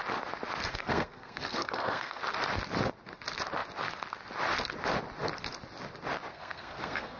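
Rustling, crackling handling noise from a covered camera's microphone rubbing against fabric, with irregular knocks and scuffs.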